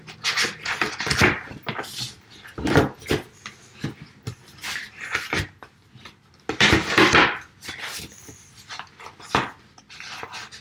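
Pages of a sketchbook being turned and handled: irregular paper rustling and flapping, with the loudest turn about six and a half seconds in.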